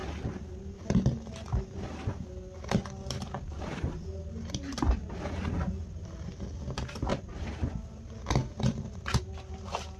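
Gloved hands squishing and kneading a thick, foamy paste of dish soap and laundry powder in a plastic tub: irregular wet squelches and crackling pops, with sharper pops about half a second in and several more in the second half.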